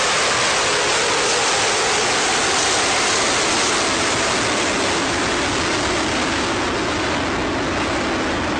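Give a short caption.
McDonnell Douglas DC-10's three turbofan engines spooling up to takeoff power.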